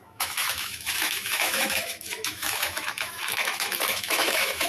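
Plastic Oreo biscuit packets crinkling as they are squeezed and shaken to empty crushed biscuit into a bowl, an irregular run of crackles starting about half a second in.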